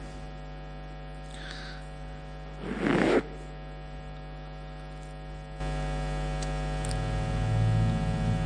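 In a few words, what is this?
mains hum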